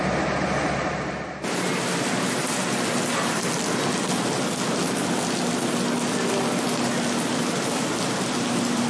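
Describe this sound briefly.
Steady rail-yard noise: a low, even hum with steady engine tones from diesel locomotives.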